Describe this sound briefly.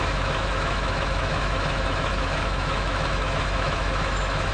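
Truck engine idling steadily at an even pitch.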